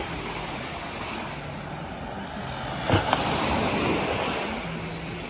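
Small waves washing onto a pebbly beach, one swelling in and out over the second half, with wind on the microphone. A couple of sharp clicks come about two and a half seconds in.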